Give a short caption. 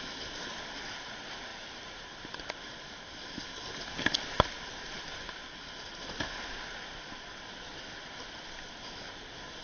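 Whitewater rapids rushing around a kayak, heard close from the boat itself, with sudden sharp splashes of water hitting the boat and camera several times.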